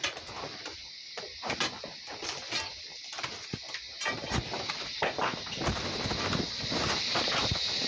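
Irregular knocks and clatters, with a steady high hiss that grows louder in the second half.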